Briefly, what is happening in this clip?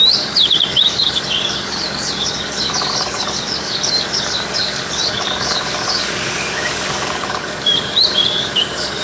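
Male blue-and-white flycatcher singing.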